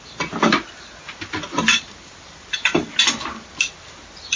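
Wooden rigid heddle loom being worked by hand: light, irregular clicks and taps, with soft rustling of the yarn as the hands work in the warp threads.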